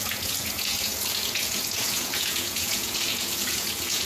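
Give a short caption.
Bathtub faucet running in a steady stream while a Gordon Setter laps from it, its tongue breaking the flow in irregular splashes.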